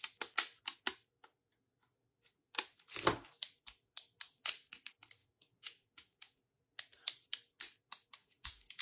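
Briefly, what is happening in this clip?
Lego bricks clicking as they are snapped together and picked from loose plastic pieces: a run of irregular, sharp plastic clicks, with a couple of louder knocks.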